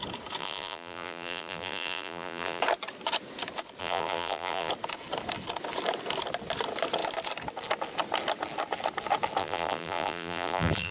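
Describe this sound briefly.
Steel bolts, nuts and the hydraulic cylinder's bracket clinking and rattling as the cylinder is bolted to the toe roller assembly by hand.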